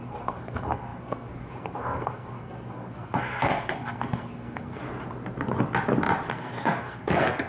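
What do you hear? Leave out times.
A dog gnawing a hard chew: irregular crunching clicks and knocks as the chew strikes a metal floor tray, some of them ringing briefly.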